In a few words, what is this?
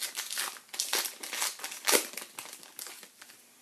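card wrapper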